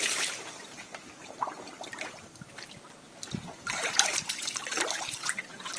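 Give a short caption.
Water splashing and sloshing in a plastic kiddie pool as a terrier paddles through it, with a garden hose trickling into the water. The splashing comes in irregular surges.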